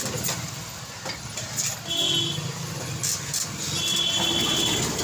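Rumble and rattle of a rickshaw ride on a street, with short vehicle horn toots about two seconds in and again about four seconds in.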